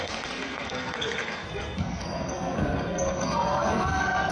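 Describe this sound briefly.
Indoor volleyball game in a gymnasium: players' shouts and calls mixed with the thuds of the ball being struck and bouncing on the hardwood floor.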